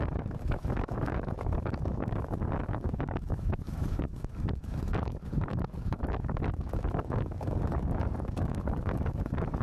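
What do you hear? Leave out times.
Loud, steady wind buffeting on the microphone of a camera carried by a jockey on a galloping racehorse, with the horse's hoofbeats on turf underneath.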